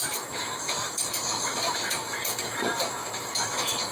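Irregular, faint metallic clicks and taps of hand tools working on a bicycle's crank and frame, about seven in all, the sharpest just after the start.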